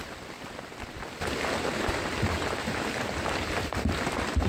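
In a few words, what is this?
rain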